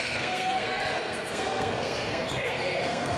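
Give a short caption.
Basketball being dribbled on a hardwood gym floor, with crowd chatter echoing in a large hall.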